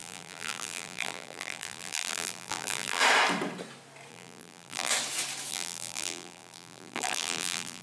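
Stiff cardboard being folded and handled: a series of dry rustling scrapes, the loudest a little over two and a half seconds in, with others about four and a half and six and a half seconds in.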